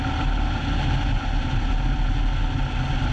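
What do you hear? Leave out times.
Polaris RZR side-by-side's engine running steadily as it drives along a dirt track, heard from on board.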